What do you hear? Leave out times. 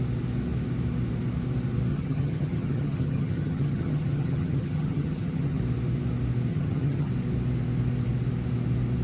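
Cessna 402C's twin turbocharged Continental six-cylinder piston engines and propellers droning steadily, heard inside the cabin: an even hum that holds one pitch throughout.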